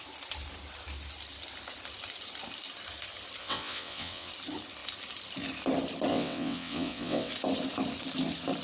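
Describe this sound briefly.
Chopped onions sizzling in hot oil with cumin seeds in an aluminium kadai.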